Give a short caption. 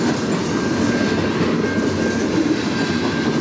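Freight train cars rolling past close by, wheels clacking steadily over the rail joints, with a thin steady high whine running underneath.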